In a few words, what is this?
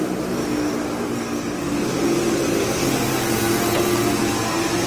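car engine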